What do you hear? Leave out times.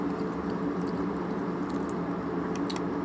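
Eating crab by hand: chewing, with crab shell cracking and crackling in many short clicks, over a steady low hum.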